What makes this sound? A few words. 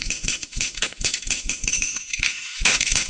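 typewriter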